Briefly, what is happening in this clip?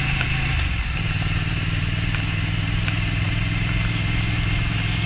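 Triumph Thruxton RS 1200cc parallel-twin engine running under way through its standard road-legal exhaust, heard from on the bike.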